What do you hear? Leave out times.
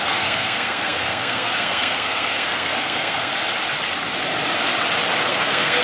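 Steady rushing and churning of muddy water as an SUV, stuck with its front end sunk to the hood in a mud pit, spins its wheels.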